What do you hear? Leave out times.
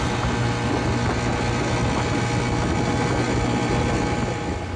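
Small tiller outboard motor pushing a plywood dory, running at a steady speed.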